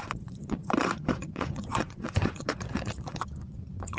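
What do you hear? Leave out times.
Close-up crunching and chewing of dry edible clay chunks: sharp, irregular crunches as the chunks are bitten and broken between the teeth.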